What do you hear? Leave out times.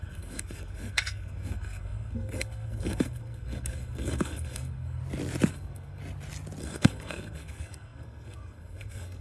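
Kitchen knives chopping onions on a large steel plate: rapid, irregular knife strikes clicking against the metal, over a low steady rumble.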